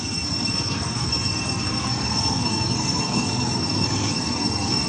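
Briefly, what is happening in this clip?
Insects droning steadily at two high pitches, over an even low rumble.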